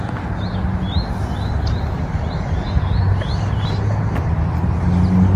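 Birds chirping, a quick series of short rising chirps, over a low steady engine hum that grows louder in the last couple of seconds.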